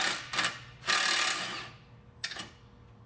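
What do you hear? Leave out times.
Cordless impact wrench hammering on the nuts holding the lower control arm to the steering knuckle, undoing them.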